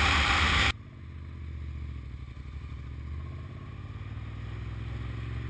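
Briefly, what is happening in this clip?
Ducati 900SS's 90-degree L-twin engine running under ride, heavily covered by wind rushing over the camera's microphone.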